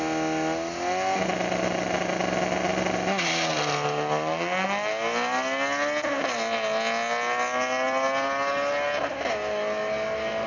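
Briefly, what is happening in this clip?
A Honda CRX and a Chrysler 300 SRT8 launching side by side in a drag race.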